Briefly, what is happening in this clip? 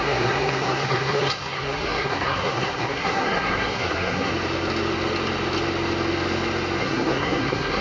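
Universal DTC445 tractor's diesel engine running steadily at a constant speed while it drives a rear-mounted rotary drum mower across grass.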